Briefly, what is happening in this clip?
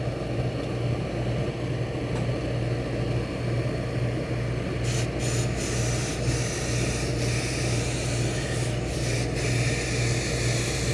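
A hose-fed steam iron pressing a suit sleeve: the iron rubbing over the cloth and steam hissing in spurts, with a few short clicks, over a steady low electrical hum from the pressing equipment.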